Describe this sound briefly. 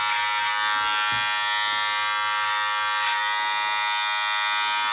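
Electric hair clipper running steadily while trimming a beard to shape from the front, a constant buzz with a few faint knocks.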